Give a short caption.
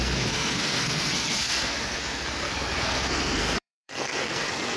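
Muddy floodwater rushing across a road in a steady flow.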